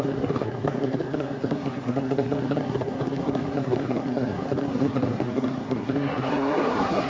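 Drag-race motorcycle engine running steadily at the start line, held at an even idle without revving. Voices call out near the end.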